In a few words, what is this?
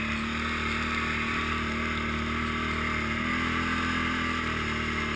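ATV engine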